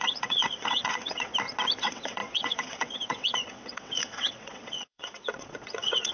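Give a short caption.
Day-old chicks peeping.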